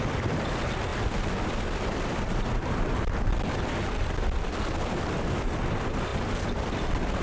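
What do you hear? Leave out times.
Wind buffeting the microphone: a loud, steady rushing noise with a heavy low rumble, over sea washing against the shore rocks.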